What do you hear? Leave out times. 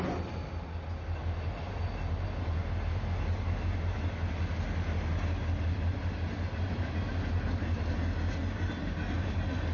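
Diesel locomotives of a work train rumbling, with a commuter train rolling by on the next track.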